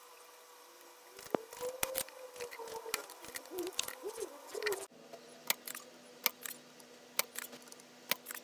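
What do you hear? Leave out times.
Spring-loaded desoldering pump (solder sucker) working on a circuit board: repeated sharp clicks and snaps.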